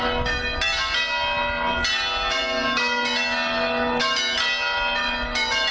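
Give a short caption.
Peal of five hand-rung swinging church bells tuned to B3 (Si3), striking loudly in quick overlapping succession. This is the solemn five-bell concerto that calls the faithful to Mass.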